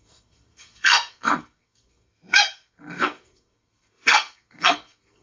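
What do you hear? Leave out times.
Puppy barking in short, sharp barks.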